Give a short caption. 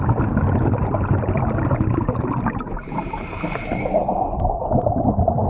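Scuba regulator breathing heard close up underwater: a short hiss on each inhale.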